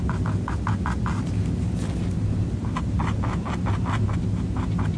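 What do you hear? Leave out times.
Paintbrush scrubbing acrylic paint onto a canvas in quick short strokes, faint, in two runs.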